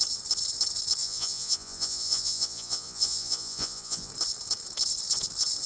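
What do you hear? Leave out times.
Stylus tapping and scratching on a tablet screen while numbers are written by hand: faint, quick, irregular clicks.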